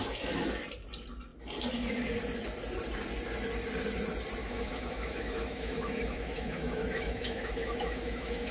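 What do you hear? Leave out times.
Bathroom sink tap running, water pouring into the basin.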